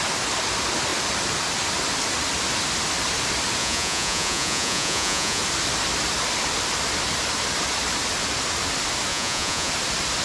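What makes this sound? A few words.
stream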